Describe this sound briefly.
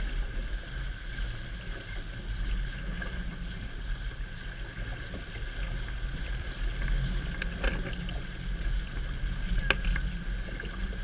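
Wind buffeting the microphone over the rush of water along the stern and wake of a trailer sailer under sail.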